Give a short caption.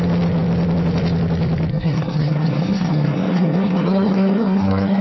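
Engine of the vehicle carrying the camera, running under way in city traffic: a steady low hum that sags and rises a little in pitch with speed, over road and wind noise.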